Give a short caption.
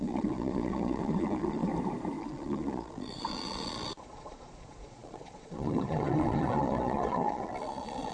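Scuba diver breathing through a regulator underwater.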